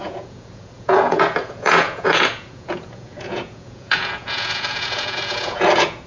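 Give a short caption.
Scattered light clinks, rubs and scrapes of metal ice-crusher blades and plastic spacers being slid off a refrigerator ice auger's threaded shaft and set down.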